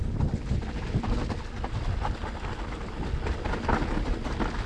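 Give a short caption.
Specialized Turbo Levo electric mountain bike riding down a rough dirt trail: tyres rumbling over the ground and the bike rattling, with wind buffeting the handlebar camera's microphone.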